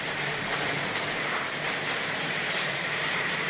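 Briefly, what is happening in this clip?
Remotec bomb-disposal robot's electric motors running as it drives and works its arm, a noisy whir with a faint steady whine.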